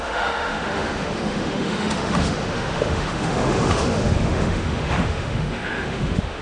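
Waves breaking against the foot of a rock sea cliff, a steady rumbling wash that swells a little midway, with wind buffeting the microphone.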